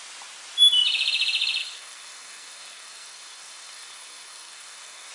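A flycatcher (tledekan gunung) sings once about half a second in: two quick high whistles followed by a rapid trill lasting about a second, over a steady hiss.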